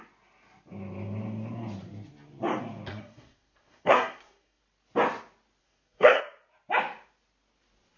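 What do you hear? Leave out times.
Samoyed puppy barking at its own reflection in a mirror: about fifteen short, sharp barks, one at a time.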